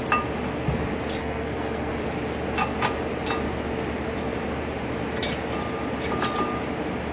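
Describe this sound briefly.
Scattered light metallic clicks and clinks of a brake caliper and pads being worked onto the rotor and bracket, about eight in all, a few ringing briefly, over a steady background hum.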